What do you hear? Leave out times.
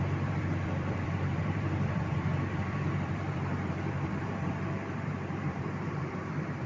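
Small engine-driven rice milling unit (huller and polisher) running steadily: a constant low machine drone with a broad hiss over it.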